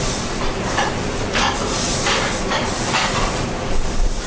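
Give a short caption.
Busy restaurant kitchen during service: a steady hum of kitchen ventilation under repeated clinks and clatters of plates, pans and metal utensils, with stretches of hiss.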